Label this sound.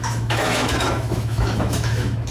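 nail gun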